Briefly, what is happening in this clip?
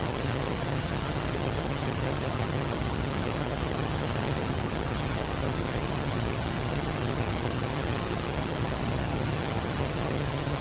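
Mountain waterfall rushing, a steady loud wash of falling water.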